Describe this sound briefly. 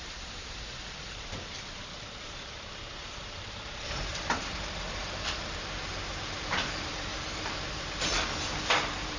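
Garbage truck at work.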